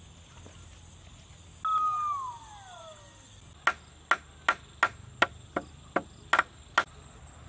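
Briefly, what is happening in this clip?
Sharp chopping strikes of a machete into wood.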